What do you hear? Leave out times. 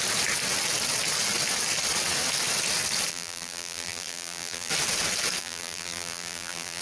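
Steady rain falling on wet paving and plants: an even hiss with many individual drops ticking through it.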